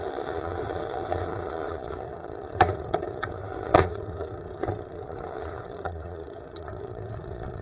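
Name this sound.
bicycle riding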